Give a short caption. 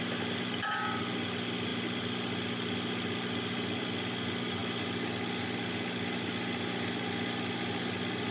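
Tractor engine running steadily at idle, a low even hum, while it drives a drip-hose winder reel.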